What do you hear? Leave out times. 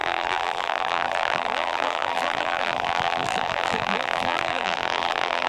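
Baseball stadium crowd cheering and applauding a home run: a steady, dense wash of many voices with individual shouts rising and falling through it.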